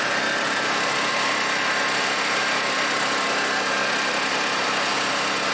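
Honda EU2200i inverter generator's single-cylinder engine running steadily on propane through a conversion kit, with no load and its spark plug access cover popped open to let in more air. It runs clean this way, which the owner takes as a sign that the propane mixture is a little too rich.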